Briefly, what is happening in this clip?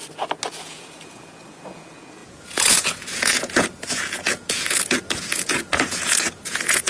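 Hands squeezing, stretching and pulling apart slime: dense runs of small sticky crackling clicks and tearing.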